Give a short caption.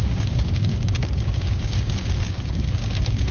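Steady low rumble of a car and its tyres on a wet road, heard from inside the cabin, with scattered taps of raindrops on the roof and windscreen.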